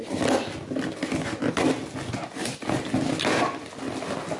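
Cardboard shipping box being handled and opened by hand: rustling and scraping of cardboard, with three sharper rips or knocks about half a second, two seconds and three and a half seconds in.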